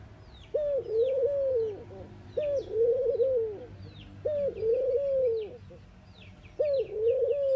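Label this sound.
dove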